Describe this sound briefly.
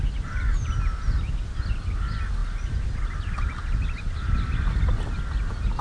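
Birds calling, many short chirps and squeaky glides overlapping, over a steady low wind rumble on the microphone.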